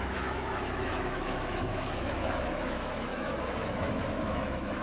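Westland Sea King helicopter, with twin Rolls-Royce Gnome turboshaft engines, flying low past: a steady turbine and rotor noise.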